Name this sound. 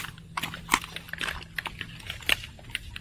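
gear handling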